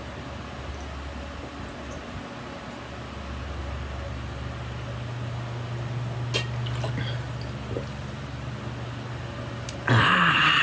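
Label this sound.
gasp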